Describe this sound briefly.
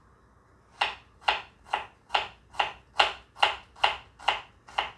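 Kitchen knife slicing a red onion on a wooden cutting board.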